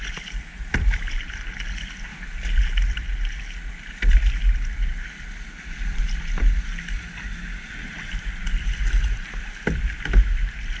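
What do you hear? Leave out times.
Kayak paddling: the paddle dipping and splashing in the water, with scattered sharp knocks at irregular intervals. A low rumble sits under it.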